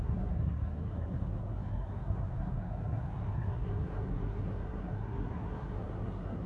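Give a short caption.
Long Island Rail Road M7 electric train on the elevated tracks, with street traffic underneath. Most of the time there is a steady low hum.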